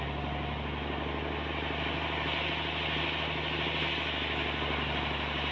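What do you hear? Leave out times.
Large band sawmill running and sawing lengthwise through a trembesi (rain tree) log: a steady machine hum under the hiss of the blade in the wood.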